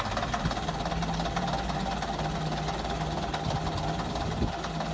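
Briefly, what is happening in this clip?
London Transport RF-class AEC Regal IV single-decker's underfloor diesel engine running steadily at low revs.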